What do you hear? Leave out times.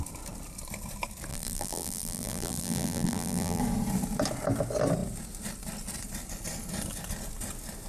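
Ribeye steak sizzling on a hot cast-iron kamado grate as flaming bacon fat drips onto it from a flambadou, louder at times.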